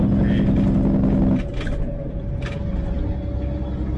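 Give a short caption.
Semi-truck's diesel engine running.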